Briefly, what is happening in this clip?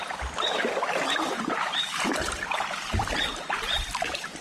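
Water splashing and sloshing with irregular low knocks and thumps as someone moves through a shallow creek.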